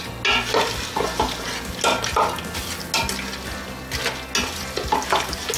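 Wooden spoon stirring meat, onions and water in a stainless steel pressure cooker: irregular knocks and scrapes against the pot, several with a brief metallic ring, over a faint steady low hum.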